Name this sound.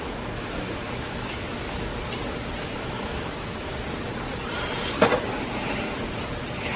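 bolt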